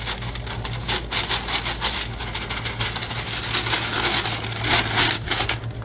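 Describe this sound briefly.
Parchment paper rustling and crinkling as it is handled.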